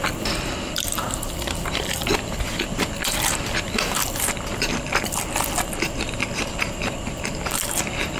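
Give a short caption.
Close-miked eating: crisp bites and crunchy chewing of food eaten by hand, with many short, sharp crunches scattered throughout at a low overall level.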